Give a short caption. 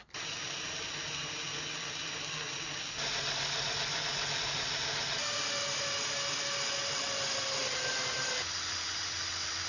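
Electric drill boring a hole through a square aluminium bar.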